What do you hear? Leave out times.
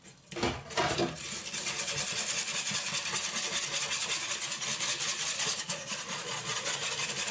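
Wire whisk beating a liquid egg-yolk and lemon mixture in a small saucepan.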